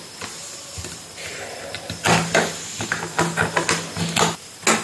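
Plastic clicks and knocks as a USB tester and cable are handled and plugged into a phone charger: a sharp click about two seconds in, then a run of smaller clicks.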